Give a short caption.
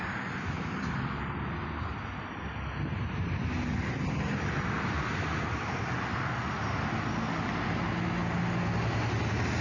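Road traffic passing below on a multi-lane boulevard: a steady rumble of truck and car engines and tyres.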